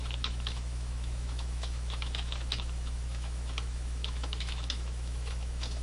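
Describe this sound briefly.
Keys typed on a computer keyboard in short runs with brief pauses between them. The clicks are faint, over a low steady hum.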